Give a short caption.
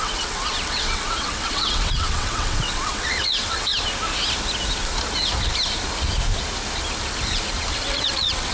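Natural outdoor ambience of many small birds chirping and calling in quick high notes.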